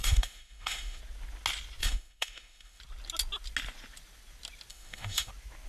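Over-and-under shotgun fired at passing ducks: two loud shots about two seconds apart, with a fainter bang just before the second. A few sharp metallic clicks follow as the gun is opened and reloaded.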